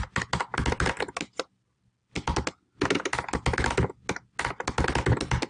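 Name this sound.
keyboard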